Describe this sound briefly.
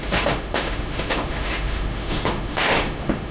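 A deck of large oracle cards being shuffled by hand: soft swishes of cards sliding against each other at irregular intervals.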